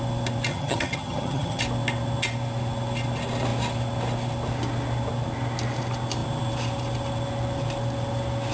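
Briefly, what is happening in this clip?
Small sharp metallic clicks and clinks of a screwdriver and screws against a metal plate as screws are driven in, scattered irregularly over a steady low hum.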